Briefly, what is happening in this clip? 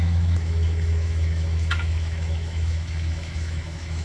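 A steady low mechanical hum, like a motor or engine running.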